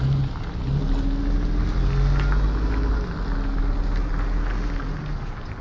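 Wind buffeting the microphone while riding an electric bike: a steady low rumble with a hissy haze above it.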